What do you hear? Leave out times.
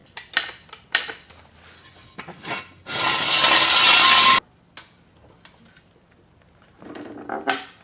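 Steel floor jack and its handle clanking, with one sharp ringing knock.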